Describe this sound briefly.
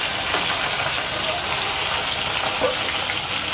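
Pieces of young carp sizzling steadily as they shallow-fry in hot mustard oil in an iron kadai, with a few light taps of a metal spatula against the pan.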